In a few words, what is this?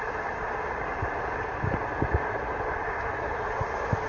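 background noise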